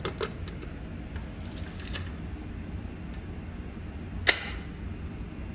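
Fire alarm pull station being handled: a few light clicks and rattles, then one sharp, loud click about four and a half seconds in, over a steady low hum.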